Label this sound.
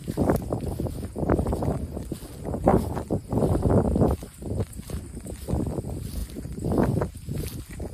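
footsteps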